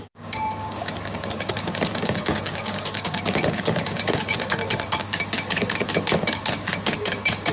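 Wire whisk beating egg yolks by hand in a glass mixing bowl: a rapid, regular run of clinks of the wires against the glass, several a second, starting about half a second in and growing louder.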